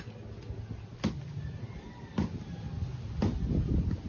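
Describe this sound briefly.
Bolo knife chopping dried coconut frond stalks.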